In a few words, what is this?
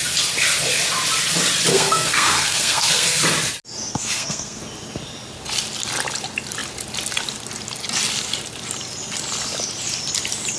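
washing vegetables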